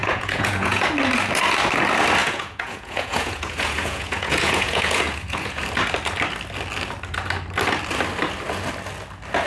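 Clear plastic packaging bags crinkling and rustling as hands open and unwrap the camera accessories, in irregular bursts that fade toward the end.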